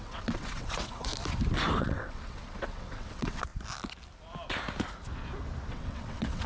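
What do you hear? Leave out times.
Scuffs and light knocks of a batter shifting in the crease in a cricket net.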